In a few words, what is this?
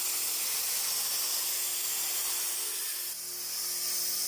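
spray gun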